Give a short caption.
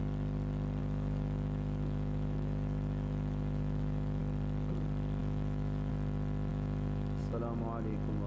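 A steady, loud, low droning hum, even and unbroken.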